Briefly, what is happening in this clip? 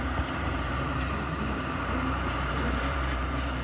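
Steady low rumble with a hiss over it: outdoor ambient noise in a town at night, with no distinct shots or voices standing out.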